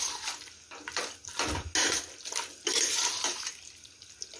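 Metal spoon stirring wet chicken masala in a steel pot: several scrapes against the pot at uneven intervals, dying away near the end.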